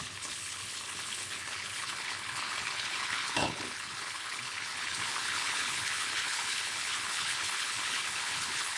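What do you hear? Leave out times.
Chicken and onions frying in a pan, a steady sizzle as sliced tomatoes are added and stirred with a wooden spoon.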